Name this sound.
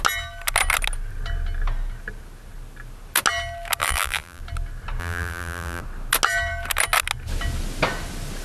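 rifle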